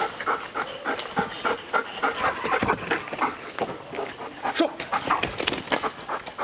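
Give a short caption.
Belgian Malinois dog panting after running and climbing.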